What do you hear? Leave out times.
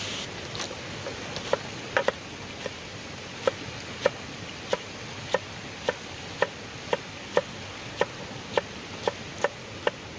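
A cleaver chopping a green chili pepper on a wooden cutting board.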